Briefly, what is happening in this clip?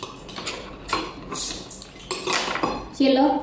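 Spoons and forks clinking and scraping on plates and bowls as several people eat, in irregular short clicks.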